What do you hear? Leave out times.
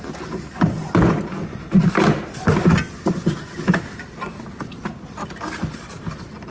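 Plastic airbox cover of an Abarth 1.4 T-Jet being tugged upward off its push-in pop clips: irregular plastic knocks and rattles.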